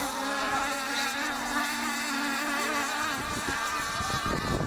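Radio-controlled racing speedboats running at full speed, a high buzzing motor whine that wavers in pitch. In the last second or so, gusts of wind rumble on the microphone.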